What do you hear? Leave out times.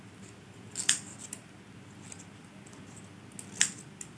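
Small scissors snipping.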